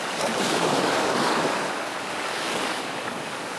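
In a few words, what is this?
ocean waves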